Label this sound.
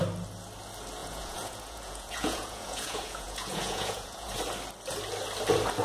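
kitchen utensils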